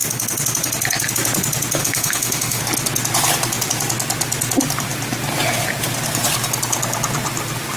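Guinea pig chattering its teeth: a rapid, even train of clicks, roughly a dozen a second, that fades out about five seconds in. Teeth chattering is the usual sign of an irritated or agitated guinea pig.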